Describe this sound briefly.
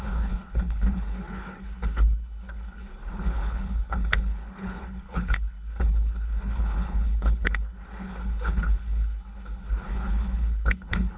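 Sculling boat being rowed at a steady pace.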